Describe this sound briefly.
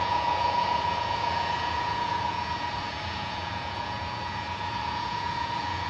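Ilyushin Il-76LL flying testbed taxiing on its four turbofans: three D-30KP-2s and a PD-14 fitted in place of the fourth. It makes a steady high jet whine over a broad rush, swelling and easing a little as the aircraft moves.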